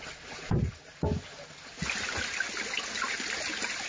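Two heavy knocks of a wooden pole set down on a wooden pole frame, about half a second apart, in the first second and a half. From about halfway a steady hiss of running water sets in, with small scattered ticks.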